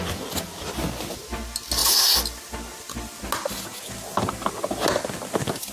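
Handling noises from work on a car seat's base: a short rubbing rustle about one and a half seconds in, then two sharp clicks of tools and plastic parts, with small ticks between.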